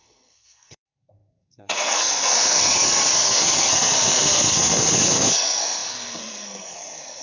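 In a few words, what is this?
circular saw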